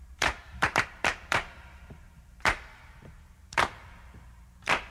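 A series of sharp cracking hits, like claps or cap-gun pops: a quick cluster of five near the start, then single cracks about a second apart.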